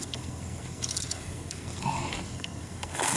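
Light splashing from a small hooked tarpon fighting at the surface on a fly line, with a louder burst of splashing about three seconds in.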